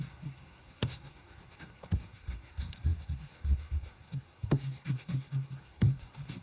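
Rubber eraser rubbing on drawing paper in short, irregular strokes, erasing stray pencil lines from a compass drawing.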